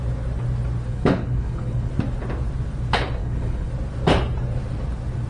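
A few sharp clicks and light knocks of metal parts as an aftermarket motorcycle forward control is handled and fitted against the frame by hand: three clearer clicks spread over a few seconds, then some fainter ones, over a low steady hum.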